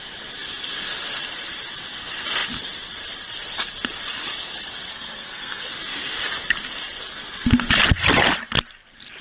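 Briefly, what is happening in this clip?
Sea surf splashing and churning around a GoPro camera as it dips in and out of the whitewater.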